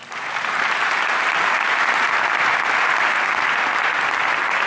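Audience applauding, with many hands clapping. It builds over the first second and then holds steady.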